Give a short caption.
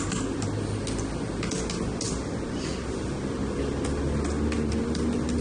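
Typing on a keyboard: irregular key clicks in quick runs with short pauses, over a low steady hum.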